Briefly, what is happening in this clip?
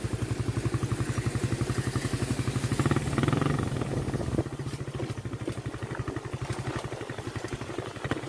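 Small motorcycle engine running steadily as the bike rides along a rough dirt track.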